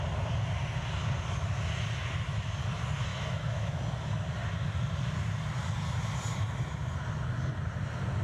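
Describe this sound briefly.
Delta MD-88's two tail-mounted Pratt & Whitney JT8D turbofans at takeoff thrust during the takeoff roll: a loud, steady jet engine noise.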